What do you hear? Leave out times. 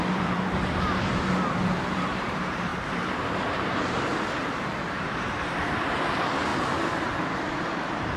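Road traffic on a coastal highway: cars going by in a string of swells over a constant rushing background.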